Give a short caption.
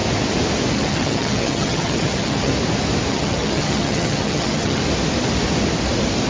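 Fast, shallow river water rushing over a rock lip at the top of a waterfall, close to the microphone.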